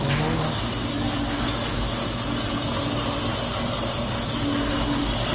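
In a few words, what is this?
hiss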